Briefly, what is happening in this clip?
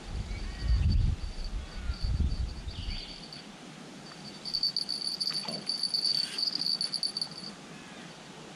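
Insects trilling in a high, pulsing buzz that comes and goes in spells, with a few faint short chirps.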